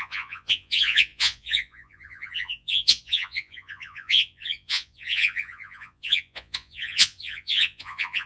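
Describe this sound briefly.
Male budgerigar warbling: a continuous high-pitched run of chirps, chatter and sharp clicks, broken by a few short pauses.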